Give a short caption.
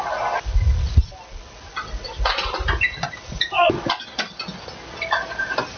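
Badminton play on an indoor court: sharp racket hits on the shuttlecock, several irregular clicks, with the squeak of shoes on the court and a few low thuds of footfalls.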